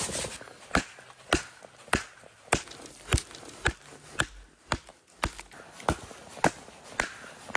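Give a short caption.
Small hatchet striking into a peeled wooden stick to split it for kindling.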